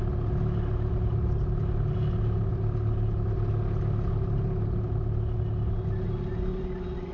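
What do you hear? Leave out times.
Small boat's outboard motor running steadily at low trolling speed.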